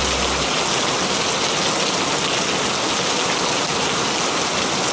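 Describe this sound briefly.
Steady rain falling, an even hiss with fine raindrop ticks.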